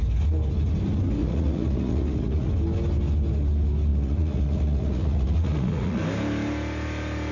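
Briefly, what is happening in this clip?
Car engine running with a deep low rumble.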